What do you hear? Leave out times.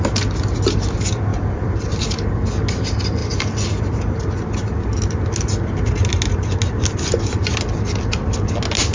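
Plastic shrink-wrap label being torn along its perforation and peeled off a PET drink bottle: scattered light crackles and clicks of handling the plastic.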